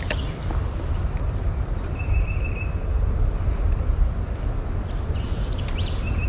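Outdoor creek-bank background with a low, steady rumble of wind on the microphone. A bird gives a short, even, high trill twice, about two and a half seconds in and again near the end.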